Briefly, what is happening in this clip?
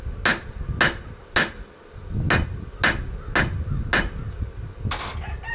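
Hand hammer striking a hot steel knife blank, forged from a lawnmower blade, on an anvil.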